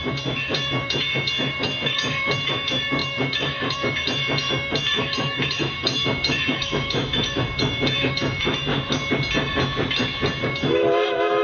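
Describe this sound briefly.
Everett Railroad No. 11 steam locomotive running toward and past with a fast, even rhythmic beat.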